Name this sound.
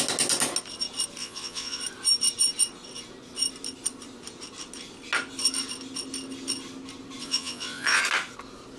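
metal tapping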